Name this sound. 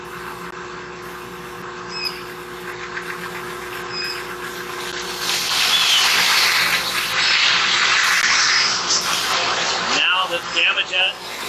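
pressure washer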